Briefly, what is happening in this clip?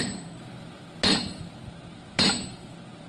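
Striker's sledgehammer hitting a handled top tool held on a red-hot steel bar on the anvil while forging a hammer eye drift.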